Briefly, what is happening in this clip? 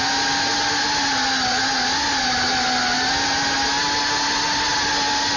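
FPV racing quadcopter's brushless motors and propellers whining steadily, the pitch wavering up and down with the throttle as it flies, over a steady hiss.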